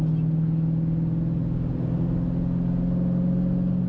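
Dodge Challenger 6.4's HEMI V8 exhaust, through Flowmaster Super 10 mufflers, heard from inside the cabin at highway cruising speed. It is a steady low drone with road noise under it.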